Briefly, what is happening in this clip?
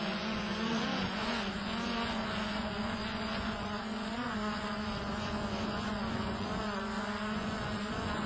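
Hubsan X4 Pro quadcopter's motors and propellers whining in flight, heard from on board, with the pitch constantly wavering up and down as the motors correct against gusty wind.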